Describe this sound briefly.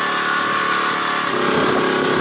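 Small petrol engine on an electrofishing boat running steadily, its pitch stepping up and down a few times.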